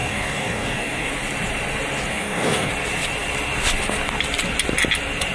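A few light metallic clicks and taps, bunched in the second half, as gearbox bell-housing bolts are fitted by hand from below, over a steady workshop hum.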